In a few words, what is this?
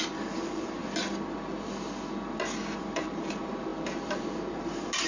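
spatula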